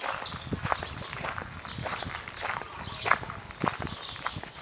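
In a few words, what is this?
footsteps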